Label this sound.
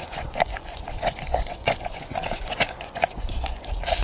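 pouring water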